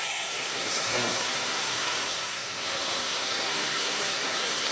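Electric hair clippers running during a haircut. A buzzing hum in the first second gives way to a steady rushing whir.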